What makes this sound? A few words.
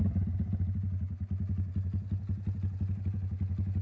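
motorcycle exhaust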